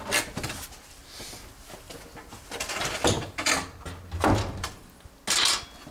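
Old wooden garage doors being handled and pushed open: a run of wooden knocks, thumps and rattles, the loudest coming between about three and five and a half seconds in.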